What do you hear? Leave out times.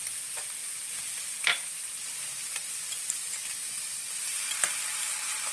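Fried rice with egg and meat sizzling steadily in a non-stick frying pan.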